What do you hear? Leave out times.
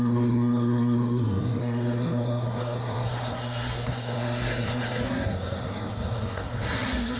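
Steady electrical mains hum with a few even overtones, with a couple of small handling clicks.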